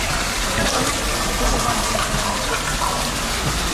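Fountain water splashing and running steadily, with the murmur of people's voices in the square behind it.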